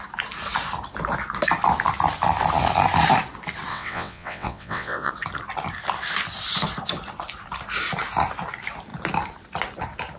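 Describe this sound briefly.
Two dogs, a pug and a Pekingese, eating beef from raised bowls: steady wet chewing, licking and small clicks of teeth and food against the bowls, louder in two short stretches.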